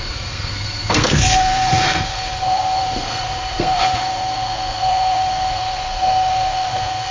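A loud clunk about half a second in, then an electric fuel pump whining steadily for about six seconds as it primes the fuel system of a 3.6 LFX V6 with the ignition on and the engine not running. Two quick clicks near the end.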